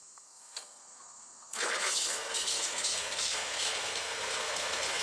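Farmall Super A tractor's four-cylinder gasoline engine starting abruptly about one and a half seconds in and running loudly, after a single click about half a second in.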